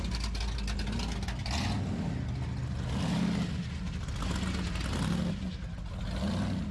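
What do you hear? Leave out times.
Car engines running with a low steady rumble that swells several times.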